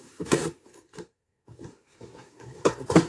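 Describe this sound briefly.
Scissors cutting and scraping at the packing tape on a cardboard box, with the cardboard rustling and knocking in irregular bursts.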